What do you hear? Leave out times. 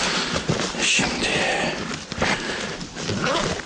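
Irregular rustling and crunching in dry fallen leaves, with scrapes and clicks as a bag of metal-detecting gear is handled and opened.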